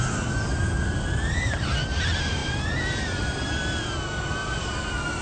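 Tiny-whoop FPV micro drone's motors whining in flight, a high whine with a fainter higher tone above it, the pitch wavering up and down as the throttle changes.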